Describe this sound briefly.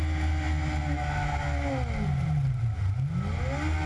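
2009 Kawasaki ZX-6R's inline-four engine running hard on a race track, heard from the bike with heavy wind rumble. Its note holds high and sags slowly.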